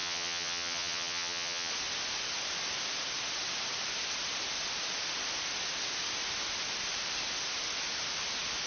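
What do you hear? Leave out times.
Steady static hiss, even throughout with nothing standing out from it; the bear's movements are not heard.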